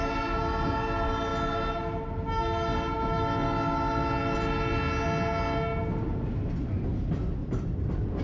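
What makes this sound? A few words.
train horn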